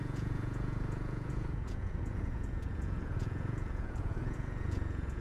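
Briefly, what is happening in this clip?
Bajaj Dominar 400's single-cylinder engine running on the move, its pitch dropping and climbing again several times through gear changes, with wind and road rumble. The shifts go clank clank: the gearshift is unusually hard.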